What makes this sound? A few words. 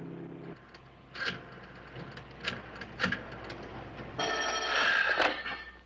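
car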